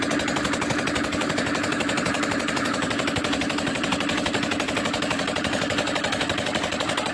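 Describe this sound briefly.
Single-cylinder diesel engine of a wooden river boat running steadily under way, close by, with a fast even knock over a steady hum.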